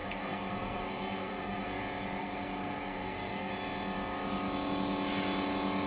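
Steady machine hum with several constant tones from a flex-cable hot-press bonding machine during its 12-second pressing cycle, growing slightly louder about two-thirds of the way in.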